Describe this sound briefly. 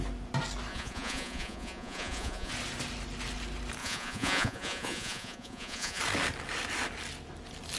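Kitchen food-prep sounds.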